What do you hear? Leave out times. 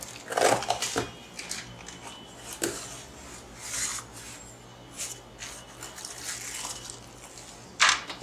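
Cardboard shipping carton being opened by hand: packing tape scraped open with a pen, flaps pulled back and bubble wrap rustling, in irregular crinkling and scraping bursts.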